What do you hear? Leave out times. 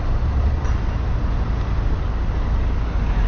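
A car driving on city streets.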